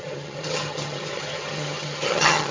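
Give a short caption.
Glass marbles rolling along a stainless steel wire marble run, with several sharp clicks and clacks as they drop and strike the rails and each other.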